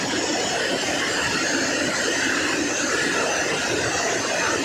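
Steady rushing of water cascading over boulders in a rocky waterfall stream, an even, unbroken hiss.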